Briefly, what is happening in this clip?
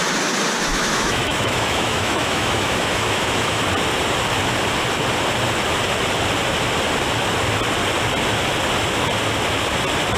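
River water rushing steadily over a shallow, rocky riffle of whitewater.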